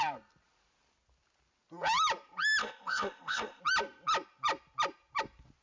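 Elk bugle call blown in imitation of a bull elk tending cows. The tail of a long, high bugle slides down and fades in the first half second. After a pause comes a run of about ten short chuckles, each falling in pitch and coming slightly faster toward the end.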